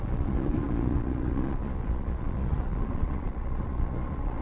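Motorcycle engine running under way as the rider opens the throttle, with a steady low rumble of wind on the microphone.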